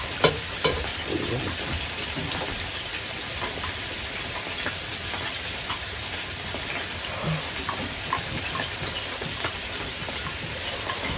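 Korean BBQ meat sizzling on an electric grill plate, a steady frying hiss. A few light clicks of chopsticks against bowls and the grill come through it now and then.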